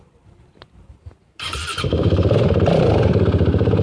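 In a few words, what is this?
ATV engine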